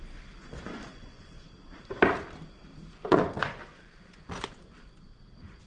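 A few footsteps and scuffs on a concrete floor scattered with debris and wood scraps: four short, sharp steps, the loudest about one and a half and three seconds in.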